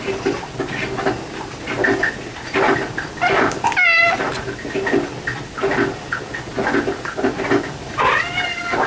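A black-and-white domestic cat meowing twice, begging for its wet food: a loud meow about three and a half seconds in and a second meow near the end that rises and falls in pitch.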